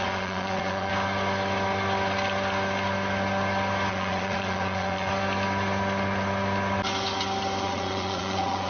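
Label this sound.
grass grinder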